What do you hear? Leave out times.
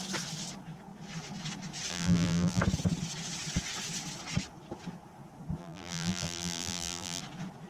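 A rag rubbing wax finish onto a walnut board.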